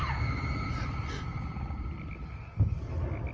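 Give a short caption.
Frogs croaking in a swamp ambience as the trailer's sound dies away.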